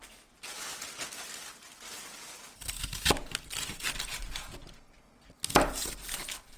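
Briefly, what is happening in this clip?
Kitchen handling sounds: light clinks of a metal tray and utensils, a sharp knock, and a long stretch of rustling.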